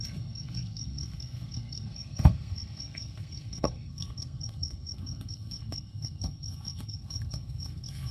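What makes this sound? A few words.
rooster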